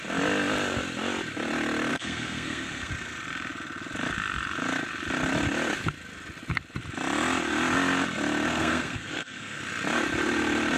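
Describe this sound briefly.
Dirt bike engine revving up and down over and over as the throttle is worked along a rough trail, with scattered knocks and rattles throughout.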